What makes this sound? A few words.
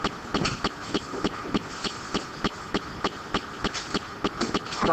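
stylus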